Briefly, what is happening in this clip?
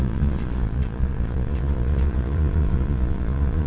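Motorcycle running steadily at highway speed, heard from the rider's camera with heavy wind rumble on the microphone over the engine.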